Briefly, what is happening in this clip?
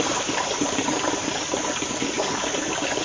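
Steady rush of flowing water.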